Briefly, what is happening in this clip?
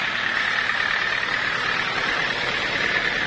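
Vertical band sawmill running steadily, its blade sawing through a squared teak beam with an even, continuous whine and hiss.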